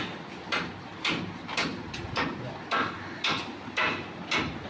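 A steady run of sharp knocks, about two a second, from a mason's trowel striking bricks as a brick wall is laid.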